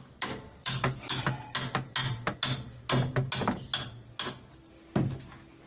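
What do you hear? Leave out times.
Hammer blows on the wash basket of an LG top-loading washing machine.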